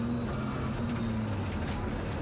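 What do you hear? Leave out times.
BMW rally car's engine heard from inside the cabin, driven hard on gravel.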